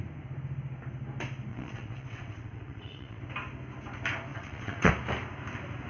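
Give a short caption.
A steady low hum comes from the speaker test rig, an amplifier wired to 6-inch speaker drivers. Several sharp clicks or pops sound as the test leads are handled.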